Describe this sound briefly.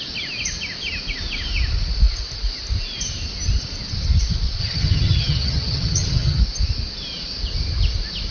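Insects trilling steadily in a high, unbroken band.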